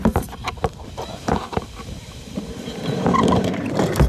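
Phone microphone handling noise: a run of knocks and rubbing as the phone is pressed against skin and clothing, growing into a louder scuffle with a heavy thump near the end.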